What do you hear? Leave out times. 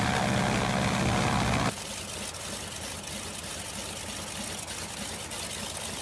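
Pratt & Whitney R-985 Wasp Jr. nine-cylinder radial engine running loudly on a test stand.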